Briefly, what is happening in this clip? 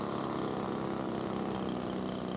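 Engines of a radio-controlled scale-model C-119 gunship running at low throttle while it taxis.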